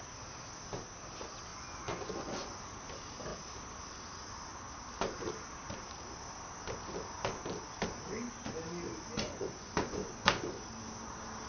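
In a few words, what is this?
insect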